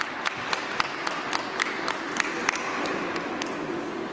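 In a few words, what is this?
applause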